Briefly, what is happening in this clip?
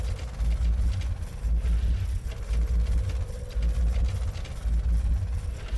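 Heavy machinery engine running.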